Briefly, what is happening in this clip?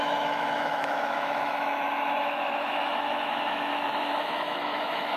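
Electric motors and hydraulic pump of radio-controlled construction models whining steadily, with some whines gliding up and down in pitch as the machines move.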